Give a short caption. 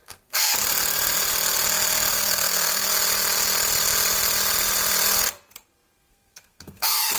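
Power drill driving screws into the wall to fix a TV wall mount, its motor running in about six bursts.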